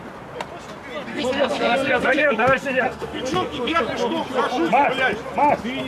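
Speech only: men's voices shouting on an outdoor pitch, a repeated "давай, давай" ("come on, come on") over other chatter.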